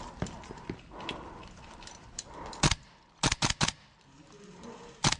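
GHK Sig airsoft rifle firing: a single shot about two and a half seconds in, a quick string of four half a second later, and another single shot near the end, given as covering fire.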